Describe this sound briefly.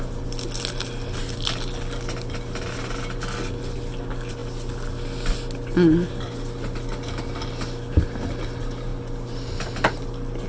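Biting into and chewing a crispy fried lumpia (spring roll).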